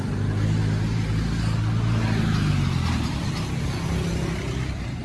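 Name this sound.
vehicle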